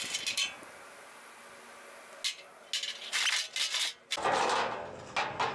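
Metal clinks and scrapes of a wrench working a nut and washers on a bolt through the steel panel of an old DC welder. A few sharp clicks come at the start, then a pause, then a run of clicks from about three seconds in, and a louder clatter in the last second and a half.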